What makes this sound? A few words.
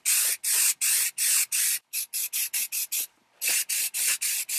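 spray can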